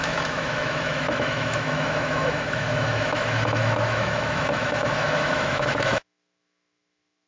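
Steady mechanical drone holding several tones over a hiss, with scattered sharp knocks, cutting off suddenly about six seconds in.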